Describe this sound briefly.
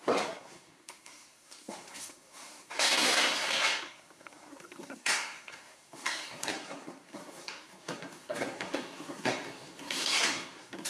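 Plastic trim and bumper parts being handled and fitted onto the Audi S3 8L's front end: sharp clicks and knocks.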